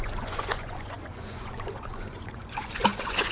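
Hooked speckled trout thrashing and splashing at the water's surface as it is reeled in, starting about two and a half seconds in, over a low steady rumble of wind and lapping water.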